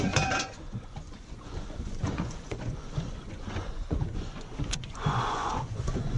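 Knocks and rattles as a landing net and gear are handled on a fibreglass boat deck, then a sharp click about four and a half seconds in as a deck hatch lid is unlatched and lifted. A low rumble of wind and water against the hull runs underneath.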